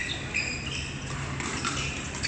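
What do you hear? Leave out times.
Sports-shoe soles squeaking on a badminton court floor in short, scattered chirps, with a few sharp smacks of rackets hitting shuttlecocks, over a steady low hum.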